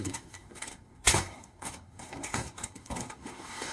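Metal tin lunch box being opened: one sharp clack about a second in, the loudest sound, then a string of lighter clicks and rustles as the tin and a cardboard-boxed figure inside are handled.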